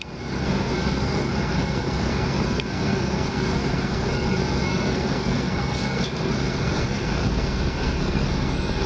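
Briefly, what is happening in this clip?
Inside the cabin of a Hyundai Universe coach: the diesel engine's steady low hum and a constant hiss of cabin noise.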